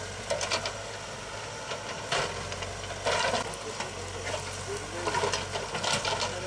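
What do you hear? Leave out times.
Hidromek backhoe loader digging: its diesel engine gives a steady low hum while the bucket scrapes and clatters against earth and stones in irregular bursts.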